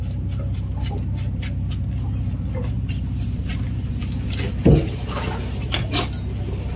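A lemongrass stalk stirring chopped chilli and shallot sambal on a banana leaf in a steel plate, with faint ticks and scrapes. About four and a half seconds in there is one sharp knock as the stalk is set down on the plate. A steady low hum runs underneath throughout.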